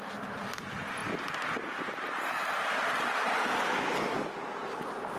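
A car passing on the street, its tyre and road noise swelling to a peak about three and a half seconds in and then falling away.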